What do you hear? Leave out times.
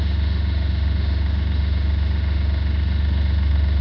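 Steady low hum of an idling engine, unchanging in pitch and level.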